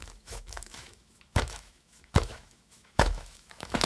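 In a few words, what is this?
slime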